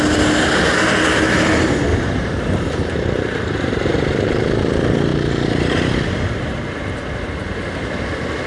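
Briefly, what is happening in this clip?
Motorcycle riding along a road, its engine running under steady rushing wind noise on the microphone.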